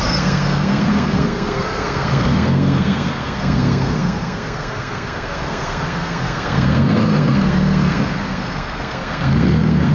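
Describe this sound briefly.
City street traffic: car engines running and passing.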